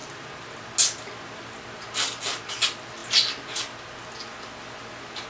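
Close-miked mouth sounds of eating rotisserie chicken neck by hand: short wet smacks and sucking, once about half a second in and then a quick run of them between one and a half and three and a half seconds in.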